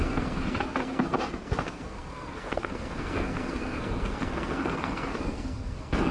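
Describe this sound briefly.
Mountain bike on Maxxis Minion tyres ridden fast down a dirt and stone trail: a continuous rough rumble of tyres on the ground, with frequent sharp knocks and rattles from the bike over bumps and roots. The noise briefly drops out a few times along the way.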